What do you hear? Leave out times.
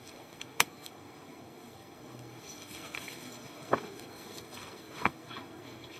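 Handling noise of gloved hands turning a wristwatch.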